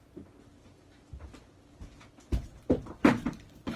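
Scattered light ticks, then several sharp knocks and thumps in a small room, growing louder in the last second and a half, the loudest just after three seconds in.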